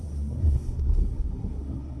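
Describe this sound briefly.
Low, steady rumble of a car's engine and tyres heard from inside the cabin while driving.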